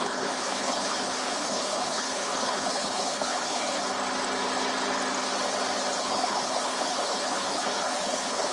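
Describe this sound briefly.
Combination belt-and-disc sander running steadily with a motor hum, as a small wooden box is pressed against its moving sanding belt. The hiss of wood being sanded comes and goes as the box is worked on and off the belt.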